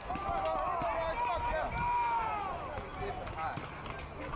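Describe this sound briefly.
Distant voices calling and shouting across a youth baseball field.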